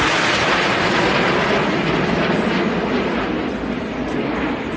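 Jet engines of a five-plane aerobatic formation flying overhead: a steady rushing jet noise that eases off slightly over the last couple of seconds.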